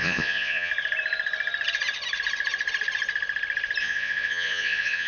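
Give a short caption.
Many birds chirping and calling, with repeated short lower calls, over a steady high-pitched tone.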